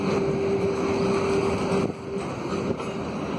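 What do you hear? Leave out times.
CN freight cars rolling across a steel railway bridge: a steady rumble of wheels on rail.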